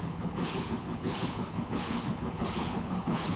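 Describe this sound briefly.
Kitson-built steam tank locomotive working.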